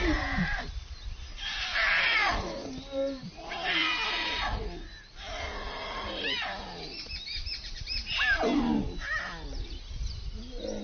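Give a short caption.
Asiatic lions of a pride of lionesses and cubs calling to one another.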